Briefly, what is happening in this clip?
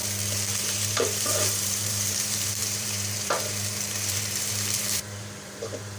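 Sliced onions sizzling in hot oil in a steel pot as they fry toward light brown, with a few clinks of a stirring spoon against the pot.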